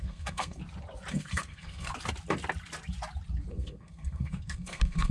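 Scattered light clicks and knocks as fishing line, hook and bait are handled on a boat deck, over a low steady rumble.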